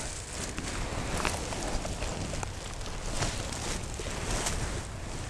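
Dry pine needles and forest litter rustling and crackling as a hand brushes them aside and pulls a saffron milk cap mushroom out of the soil, with a few small snaps scattered through.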